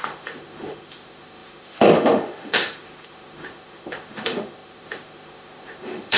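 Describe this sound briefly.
Scattered light knocks and clatters of a plastic toy bucket and its handle being handled on wooden floorboards.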